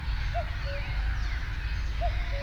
04:00 Berlin, Buch, Moorlinse - pond, wetland ambience